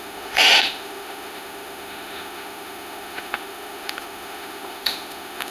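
Mouth sounds while chewing sticky cream fudge: one sharp, loud smack about half a second in, then a few faint clicks.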